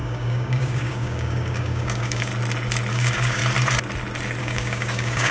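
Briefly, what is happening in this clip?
Rice-paper-wrapped patties sizzling in hot olive oil in a frying pan as they are laid in with metal tongs.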